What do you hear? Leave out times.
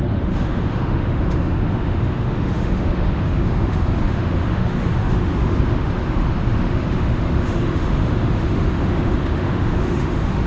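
Steady road traffic noise: a low, even rumble of passing vehicles with a steady hum running through it that breaks off briefly now and then.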